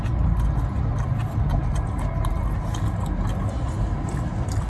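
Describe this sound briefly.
Mouth sounds of chewing a taco, faint wet clicks now and then, over a steady low rumble inside a vehicle cabin.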